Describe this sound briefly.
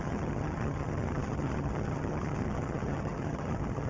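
Loud, steady wind noise on the microphone of an action camera clamped to the outside of a moving Honda Integra Type R, mixed with tyre and road noise, with no engine note standing out.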